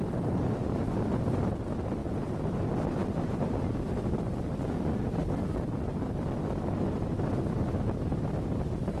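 Wind buffeting the microphone aboard a small boat under way: a steady low rumble, with the noise of the boat moving through the water under it.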